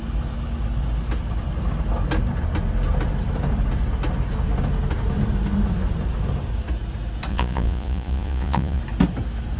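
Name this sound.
van engine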